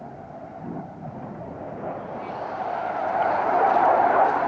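Panavia Tornado GR4 jet on a display pass, its twin RB199 turbofan engines a rushing jet noise that grows steadily louder, turning brighter and harsher from about two seconds in.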